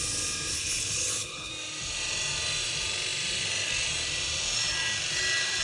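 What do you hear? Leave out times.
Belt grinder grinding a chrome-plated steel motorcycle part, a steady high hiss of abrasive belt on metal.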